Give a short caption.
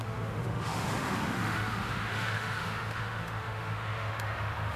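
Claas Jaguar 970 forage harvester and its tractor-drawn silage trailer working a cereal field: a steady low engine drone with a rushing noise that swells and fades.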